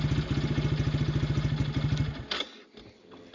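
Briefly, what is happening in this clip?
ATV engine running as the quad rolls to a stop, settling into an even, pulsing idle.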